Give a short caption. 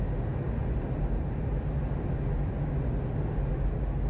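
Steady cabin noise of an Airbus A320 airliner in descent: engine and airflow noise heard inside the cabin, a low, even sound that holds unchanged throughout.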